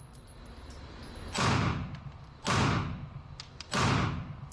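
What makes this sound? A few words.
pistol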